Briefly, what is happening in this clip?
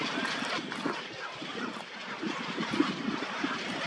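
Dense, continuous din of many birds calling over one another in a stork nesting colony, with a steady noisy background under the calls.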